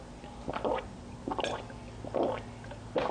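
A person gulping water from a glass jar, with a string of separate swallows coming a little under a second apart.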